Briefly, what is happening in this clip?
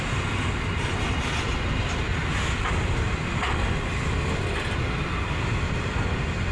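Grain hopper wagons of a long freight train rolling past: a steady low rumble of wheels on rail with scattered clicks as the wheels cross rail joints.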